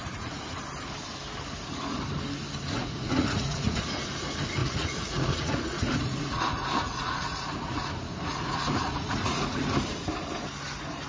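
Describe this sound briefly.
High-pressure washer jet spraying water against the underside and rear of a car, a steady hiss with a low steady hum beneath it.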